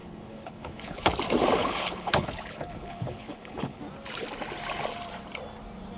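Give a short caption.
A hooked red drum splashing at the water's surface beside a small boat as it is played on rod and reel and scooped with a landing net, in two short bursts, with a few sharp knocks and a low steady hum underneath.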